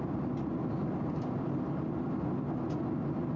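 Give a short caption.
Steady cabin noise of a Boeing 767-300 in cruise flight: an even, low rush of turbofan engines and airflow past the fuselage, with a few faint clicks.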